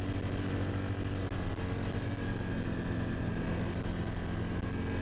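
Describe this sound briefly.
ATV engine running at a steady, even speed while the machine is ridden along a trail.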